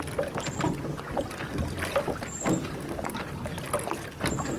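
Kayak's hydrofoil drive being worked back and forth: water splashing around the foils, with irregular knocks and rattles from the mount and a short high squeak about every two seconds.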